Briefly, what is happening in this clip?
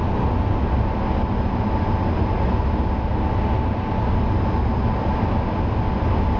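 Steady cockpit noise of a Sukhoi Superjet 100 airliner on approach: a loud, even low rumble of airflow and engines, with a steady high hum over it.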